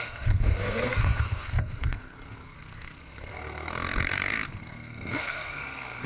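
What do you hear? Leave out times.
Yamaha YZ250 two-stroke single-cylinder motocross engine revving up and down as the bike is ridden around the track, its pitch climbing and falling with each shift and throttle change.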